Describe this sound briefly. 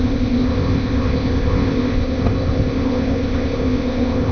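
TBS Discovery quadcopter's brushless motors and propellers humming steadily, heard up close from the on-board GoPro, the pitch shifting slightly as the throttle changes.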